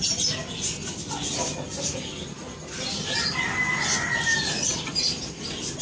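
Small clicks and rustles of hands fitting cable connectors onto the formatter board of an opened HP LaserJet 1300 printer and handling its plastic chassis. About two and a half seconds in, a bird call is drawn out for over a second.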